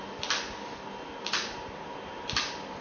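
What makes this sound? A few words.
limit switch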